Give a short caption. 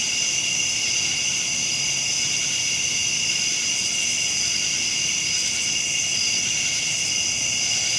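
Steady night chorus of crickets and katydids: a continuous high trilling in several pitch layers, with no breaks.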